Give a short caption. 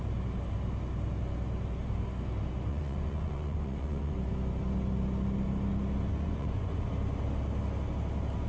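Tractor-trailer's diesel engine and road noise heard inside the cab while driving, a steady low drone.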